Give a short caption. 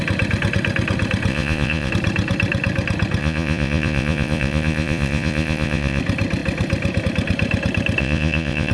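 Single-cylinder diesel engine of a walk-behind two-wheel hand tractor running steadily with a rapid, even firing beat while ploughing a rice paddy.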